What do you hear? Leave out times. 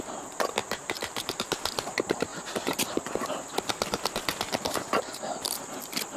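Firewood being split with a knife: an irregular string of short wooden knocks and taps as the blade is struck through the wood on a chopping block. A steady high insect buzz runs underneath.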